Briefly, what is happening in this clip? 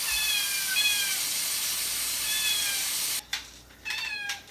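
Kitten meowing over and over in short, high mews that fall away in pitch.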